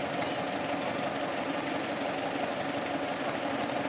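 Engine of the armoured First World War narrow-gauge light railway locomotive LR 3098 idling steadily while the locomotive stands.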